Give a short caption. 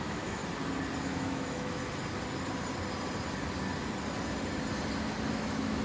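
TCM horizontal hydraulic baler running on shredded paper: a steady mechanical hum from its motor and hydraulic pump, with faint whining tones over it that come and go.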